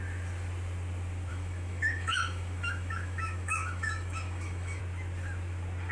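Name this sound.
dog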